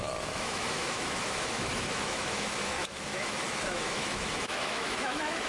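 Loud, steady noise inside a shuttle bus cabin, its engine and ventilation drowning out voices, with a short break about three seconds in.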